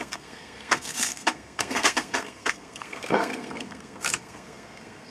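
A scatter of faint, irregular light clicks and taps with a brief rustle, from about a second in to a little past four seconds, then only low background hiss: small handling noises.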